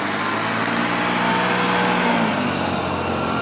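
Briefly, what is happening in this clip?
Road traffic going past.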